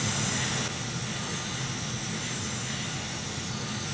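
Hot air rework station blowing a steady hiss onto a Thunderbolt USB-C connector, heating its solder so the connector can be lifted off the board.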